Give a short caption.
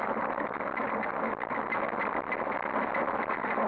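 Bicycle rolling over rough asphalt, heard through a handlebar-mounted camera as dense rattling road noise with some wind.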